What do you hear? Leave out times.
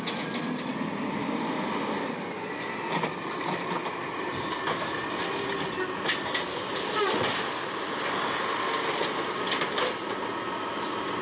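Peterbilt 320 garbage truck with an Amrep automated side-loader arm working curbside carts: the engine runs loud and steady.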